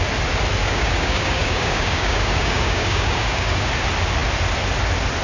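Airflow rushing over the microphone of a camera mounted on a hang glider in fast flight: a loud, even rush of air with heavy low buffeting.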